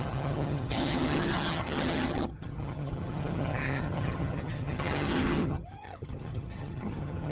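Snowboard edge scraping over hard-packed halfpipe snow in two long rasping bursts, one with each wall turn, over a steady rumble of wind on the microphone.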